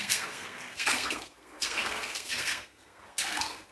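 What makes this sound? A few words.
footsteps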